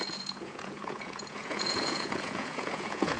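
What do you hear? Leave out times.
Plastic granola pouch crinkling and granola clusters falling into a ceramic bowl, with scattered sharp clicks of pieces landing.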